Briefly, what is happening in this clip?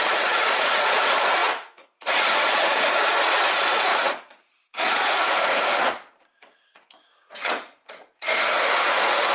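Ryobi cordless drill running under load as it cuts a hole through a Jeep's sheet-metal body.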